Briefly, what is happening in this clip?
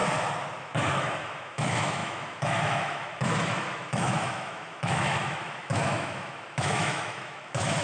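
A volleyball bouncing on a hard court floor in a large echoing hall. First comes a run of bounces that come quicker and softer as the ball settles.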